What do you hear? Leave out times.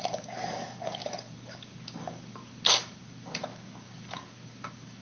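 A toddler sipping and slurping from a ceramic mug held to his mouth: small wet mouth noises and sharp clicks, a few at a time.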